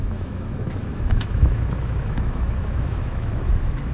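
Outdoor street ambience: a steady low rumble with a few faint clicks.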